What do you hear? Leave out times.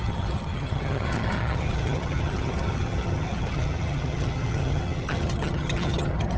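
Wind buffeting the microphone of a handlebar-mounted GoPro on a moving bicycle.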